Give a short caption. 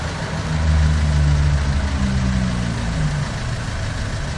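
Road traffic on a wet street: engines and tyre noise.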